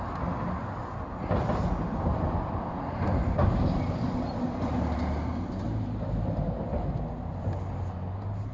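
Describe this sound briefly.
City street traffic, with a motor vehicle's engine running close by and a steady low rumble.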